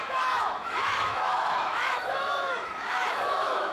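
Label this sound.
cheerleaders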